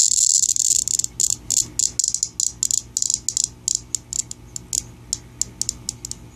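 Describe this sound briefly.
Male cicada held in the hand giving its distress call: a high, rasping buzz that comes in stuttering pulses and short bursts.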